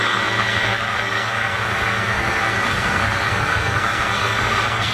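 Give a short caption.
Dominator gyroplane's engine and pusher propeller running steadily in flight, heard from the open cockpit with wind noise over it.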